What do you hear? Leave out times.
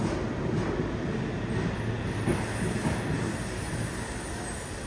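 Yokohama Municipal Subway 3000R-type train with a Mitsubishi IGBT-VVVF inverter pulling into an underground station: a steady rail rumble with a few clacks over rail joints and the traction motors whining and shifting in pitch as it brakes.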